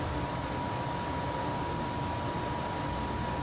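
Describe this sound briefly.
Steady background noise: an even hiss and rumble with a constant thin high whine running through it.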